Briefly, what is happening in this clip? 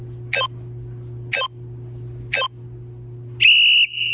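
Workout interval timer counting down.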